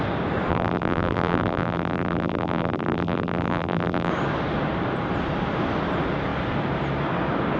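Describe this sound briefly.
Boeing 787-9 airliner's jet engines running as it touches down and rolls out along the runway.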